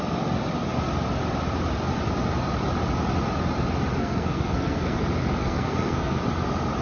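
Steady open-air beach noise: wind rumbling on the microphone, with a constant high-pitched hum running through it.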